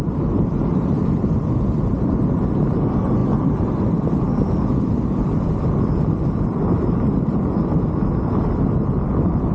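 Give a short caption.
Steady wind buffeting the microphone and road rumble from a scooter riding along a paved road.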